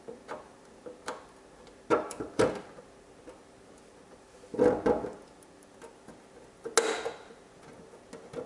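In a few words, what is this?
scissors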